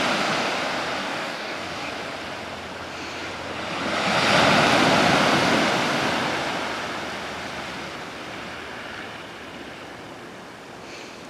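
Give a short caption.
Ocean surf breaking on the shore.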